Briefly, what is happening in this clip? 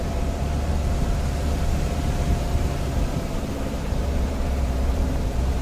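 Jeep Cherokee XJ's engine running steadily under load as the vehicle climbs a dirt track, heard from a hood-mounted camera, with a strong low rumble.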